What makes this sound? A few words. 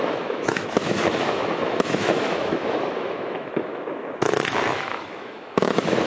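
fireworks cake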